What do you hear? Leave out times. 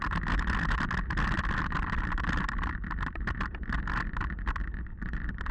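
Wind rushing over a ride-mounted camera's microphone, with the rumble and rattle of riding over a rough, stony dirt track and scattered sharp clicks and knocks from the bumps.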